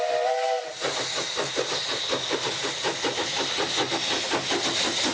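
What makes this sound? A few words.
steam train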